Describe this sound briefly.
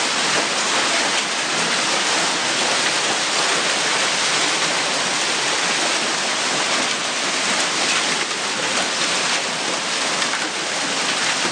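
Torrential rain pouring down in a thunderstorm, a loud, dense, steady hiss of water hitting surfaces.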